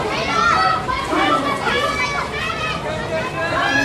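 Several high-pitched young voices shouting and calling out across a field, overlapping one another.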